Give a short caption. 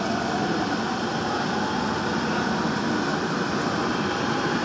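Daejeon Metro Line 1 electric train heard from inside the car as it pulls away from a station and speeds up into the tunnel.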